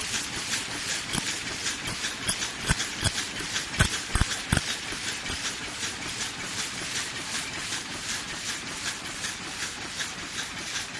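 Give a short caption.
Automatic paper cup forming machines running.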